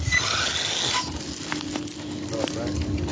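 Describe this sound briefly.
Axial Ryft RBX10 electric RC rock bouncer climbing a rock face: its motor and drivetrain whining under load while the tyres and chassis knock and scrape against the rock in many short clicks and knocks.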